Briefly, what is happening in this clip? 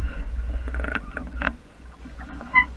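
Wind buffeting the microphone and water lapping against a small sailing dinghy's hull, with scattered sharp knocks from the boat.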